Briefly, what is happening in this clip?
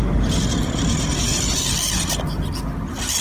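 Small electric RC rock crawler climbing rock: its motor and gears whir in uneven spurts while the tyres scrape and click against stone, over a low steady rumble.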